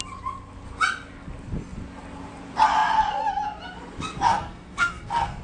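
Teacup poodle giving a string of short, high-pitched yips, with one longer whine about two and a half seconds in.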